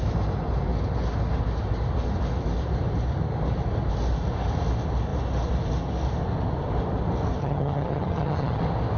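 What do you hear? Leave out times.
Subway train running through a tunnel: a loud, steady rumble of the cars on the rails that never lets up.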